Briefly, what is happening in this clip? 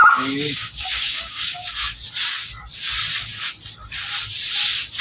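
Scrubbing a wet, soapy concrete floor: a steady rasping scrub that keeps on.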